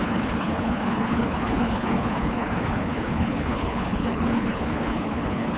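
Steady vehicle noise: a continuous even rush with a faint low hum that comes and goes.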